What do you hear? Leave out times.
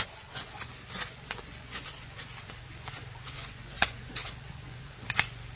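Small metal hand hoe scraping and chopping into dry, stony soil while weeding between seedlings.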